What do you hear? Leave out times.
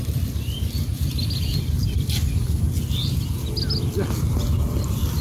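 Open-air ambience: wind rumbling on the microphone, with a few short, high bird chirps scattered through it.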